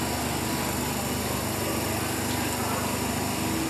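London Underground 1996-stock Jubilee line train standing at the platform with its doors open, its on-board equipment giving a steady mechanical hum: a low drone with a few held tones over a constant hiss.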